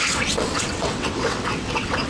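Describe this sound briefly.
Close-up mouth sounds of a person eating spicy grilled chicken with sambal: chewing and sucking the meat off the bones, in irregular wet clicks and slurps.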